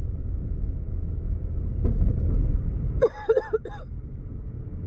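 Steady low road and engine rumble inside a moving car's cabin. About three seconds in, a short pitched, wavering sound lasting under a second stands out above it.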